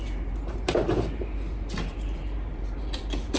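Light clicks and knocks of small tools and items being handled and set down, the loudest about half a second in and a few quick ones near the end.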